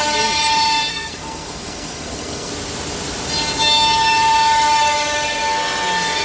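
CNC router spindle cutting solid wood, a steady high whine with a noisy hiss under it. The whine fades about a second in and comes back strongly just before the four-second mark.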